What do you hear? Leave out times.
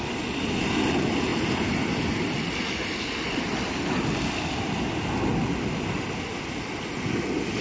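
Mediterranean Sea waves washing over and breaking against flat shore rocks.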